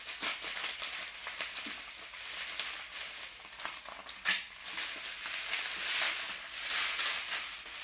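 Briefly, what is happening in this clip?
Plastic packaging crinkling and rustling as a double-wrapped parcel is cut open with scissors and unwrapped, with scattered sharp snips and crackles.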